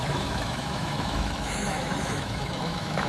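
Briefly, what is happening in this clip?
Mahindra Bolero Neo's 1.5-litre three-cylinder diesel engine running as the SUV drives away up the road, slowly fading.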